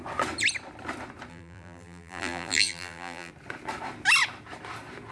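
A rainbow lorikeet gives three short, shrill screeches about a second and a half to two seconds apart, the last the loudest, amid scattered knocks and clatter. The bird is agitated and raging.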